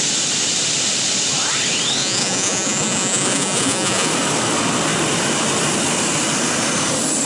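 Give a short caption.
Turbine engines of a modified pulling tractor running loud and steady.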